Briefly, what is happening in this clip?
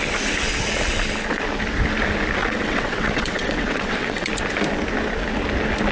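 Trek Top Fuel mountain bike ridden along rocky dirt singletrack, heard from a GoPro: tyres rolling over the trail and the bike rattling, with sharp knocks over bumps. A rushing wind hiss on the microphone comes and goes.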